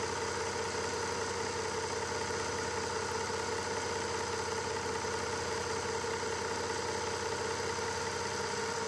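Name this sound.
milling machine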